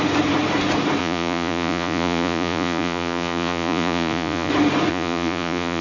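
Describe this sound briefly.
Band sawmill running with its blade sawing through a teak log: a steady mechanical drone with a strong hum and a hiss over it.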